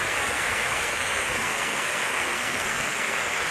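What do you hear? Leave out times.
Steady rush of a shallow mountain stream running over rocks and spilling across a low stone weir.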